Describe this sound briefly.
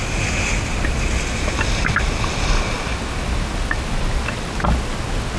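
Small waves lapping and splashing against a GoPro sitting at the water surface, heard through its housing as a steady low rumble.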